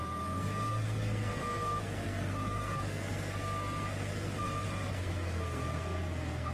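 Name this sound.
telehandler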